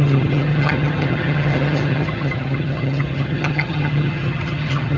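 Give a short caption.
A motor vehicle engine running with a low steady hum.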